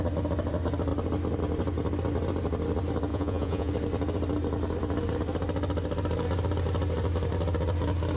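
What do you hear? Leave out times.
A car engine running steadily, its pitch sagging slightly a few times.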